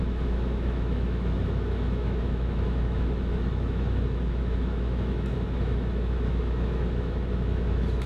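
A steady low hum with an even rushing noise, and a few faint clicks of a spoon stirring salsa in a glass bowl.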